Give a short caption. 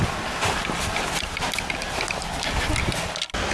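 Golf clubs carried by hand, clicking and knocking together in short, irregular ticks as the golfer walks on the fairway grass, over a low outdoor rumble.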